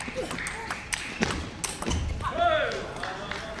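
Table tennis ball being played back and forth in a doubles rally: a series of sharp, irregular clicks of the celluloid-type ball on rubber bats and the table.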